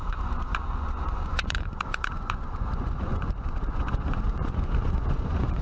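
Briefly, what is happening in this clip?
Steady road and wind noise inside an open-top Jeep Wrangler driving at highway speed, with tyre and engine rumble heaviest in the low end.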